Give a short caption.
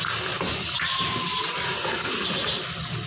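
Wooden spoon stirring and scraping peas and potatoes as they stir-fry in a metal pot, with frequent sharp knocks of the spoon against the pot over a steady sizzling hiss.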